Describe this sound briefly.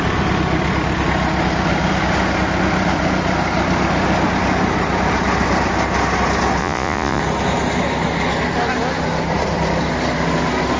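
Eicher 333 35 HP diesel tractor engine running steadily under load, driving a wheat thresher, with the thresher's continuous mechanical noise mixed in.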